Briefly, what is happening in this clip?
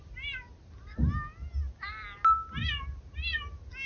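About seven cat meows in a row, each a short pitched arching call, played from a smartphone's human-to-cat translator app.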